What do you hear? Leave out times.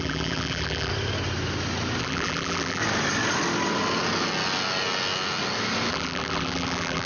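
Motorcycle engines running and revving as bikes ride past one after another, their pitch rising and falling.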